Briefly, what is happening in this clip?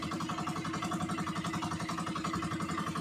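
Small outrigger boat engine running steadily at constant speed, with a fast, even throb.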